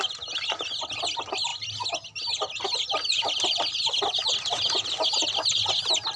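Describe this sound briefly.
A brood of young chicks peeping constantly, many short, high-pitched calls overlapping in a continuous stream.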